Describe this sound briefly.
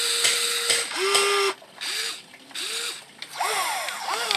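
Small electric gear motors of a radio-controlled toy excavator whining in short spells as the arm and tracks move, each spell starting with a quick rise in pitch.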